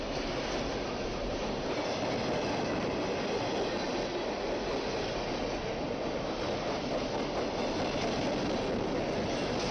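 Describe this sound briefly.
Freight train of covered hoppers and tank cars rolling past at close range: a steady, loud noise of steel wheels running over the rails.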